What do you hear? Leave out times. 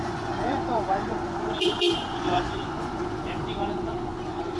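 Street traffic with short vehicle horn toots.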